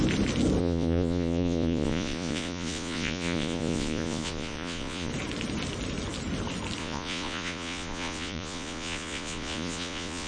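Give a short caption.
Steady rain falling on leaves.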